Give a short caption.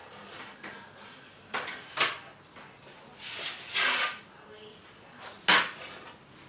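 Wooden shelf boards being handled and fitted into a pop-up counter's metal tube frame: irregular knocks and clatters, with a few short scrapes as boards hit and slide against the frame and each other.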